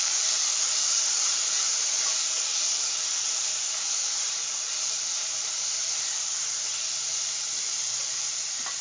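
Washed, soaked seeraga samba rice sizzling in hot ghee in a steel pot as it is stirred: a steady hiss that eases off slightly as the wet grains fry.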